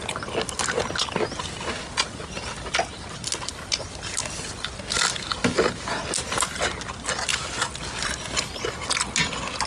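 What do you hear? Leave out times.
Chewing and biting into crunchy food, most likely crisp lotus-stem salad, with irregular sharp crunches and clicks.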